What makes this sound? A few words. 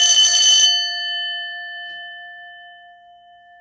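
alarm bell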